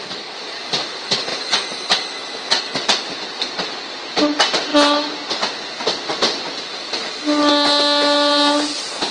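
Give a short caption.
Blue passenger coaches of an Indian Railways express rushing past close alongside, with wheels clacking sharply over rail joints.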